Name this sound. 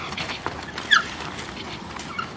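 tapir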